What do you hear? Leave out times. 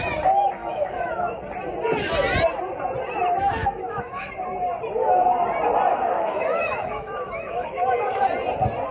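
A small crowd of football spectators talking and calling out over one another.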